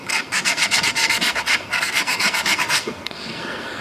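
Sandpaper rubbed by hand over a hydrofoil in quick, short back-and-forth strokes, smoothing epoxy-filled scratches. The strokes stop about three seconds in.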